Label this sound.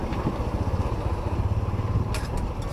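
traffic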